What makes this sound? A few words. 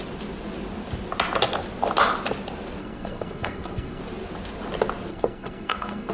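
battery compartment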